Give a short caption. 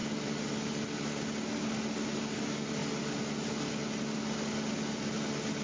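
Cessna 172's piston engine and propeller running at a steady cruise, heard from inside the cabin as a loud, unchanging drone.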